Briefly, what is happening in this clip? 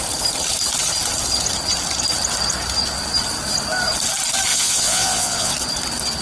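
Dry grass and gravel rustling and crunching as they are handled, in irregular short bursts.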